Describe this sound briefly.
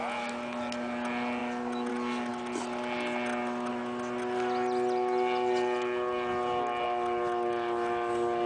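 The 3W 85 gasoline engine of a large radio-controlled Spitfire model, turning a three-blade propeller, drones in flight.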